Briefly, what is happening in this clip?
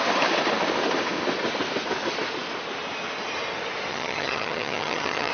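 Freight cars of a fast train rolling past close by: steel wheels on the rails give a steady rolling rumble with clattering clicks.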